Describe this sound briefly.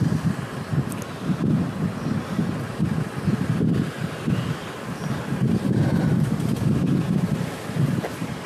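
Gusty wind buffeting the microphone in irregular low rumbling bursts.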